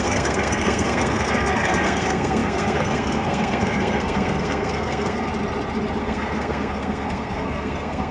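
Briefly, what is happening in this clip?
Diesel-electric locomotive engine of a Pakistan Railways GMCU-15 idling steadily at close range, with an even pulsing rumble.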